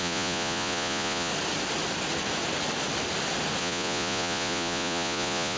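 Shiraito Falls, a broad curtain of many streams falling about 20 m into its plunge pool, making a steady, unbroken rush of falling water.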